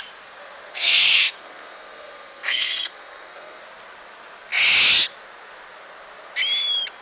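A parrot chick giving five loud, harsh, raspy screeches, each about half a second long and spaced a second or two apart.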